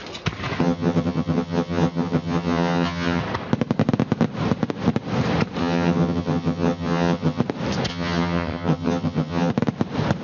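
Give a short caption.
Daytime fireworks.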